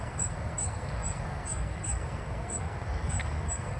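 Insect chirping: short, high-pitched chirps repeating about two to three times a second, over a low, steady outdoor rumble.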